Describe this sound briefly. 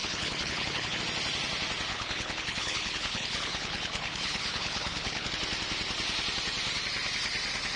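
Belt-driven homemade circular sawmill ripping a log: the stationary engine runs steadily under load with a rapid, even pulsing, and the big circular blade hisses through the wood.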